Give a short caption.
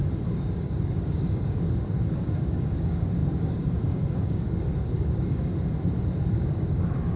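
Steady cabin noise of a Boeing 747-8 under power.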